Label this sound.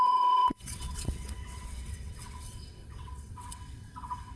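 firecracker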